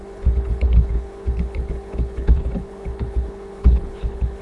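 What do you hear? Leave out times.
Typing on a computer keyboard: irregular keystroke clicks, each with a low thump, over a steady electrical hum.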